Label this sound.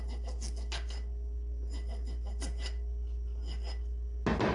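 file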